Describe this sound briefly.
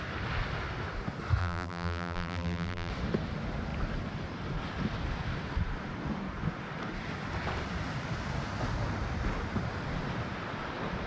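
Ocean surf washing steadily, with wind gusting and rumbling on the microphone.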